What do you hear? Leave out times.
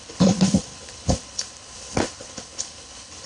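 Scattered handling noises from sitting down on a plastic bucket and handling a plate and fork.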